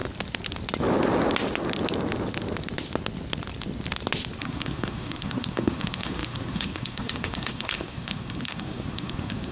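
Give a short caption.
Wood campfire crackling, with frequent sharp, irregular pops and snaps over a faint hiss of burning logs.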